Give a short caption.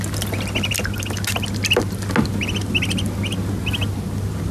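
Muscovy ducklings peeping in short quick runs of soft high calls while they swim.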